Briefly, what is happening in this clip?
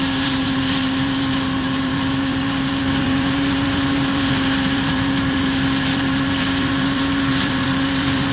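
Yanmar FX215 compact tractor's diesel engine running under load, driving a tractor-mounted flail mower (mulcher) that chops standing corn stalks.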